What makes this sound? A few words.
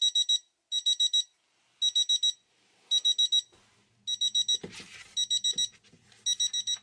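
alarm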